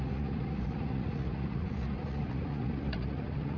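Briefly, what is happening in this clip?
Steady low background rumble, with a few brief high-pitched squeaks of a marker tip dragging on the drawing surface.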